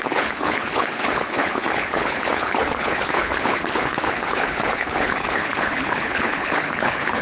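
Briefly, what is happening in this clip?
Audience applause: many hands clapping at once in a dense, steady wash of claps.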